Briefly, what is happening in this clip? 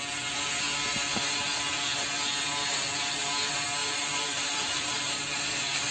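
Braun Series 3 ProSkin 3010s electric foil shaver running steadily against the face, its motor buzz mixed with the rasp of cutting short stubble.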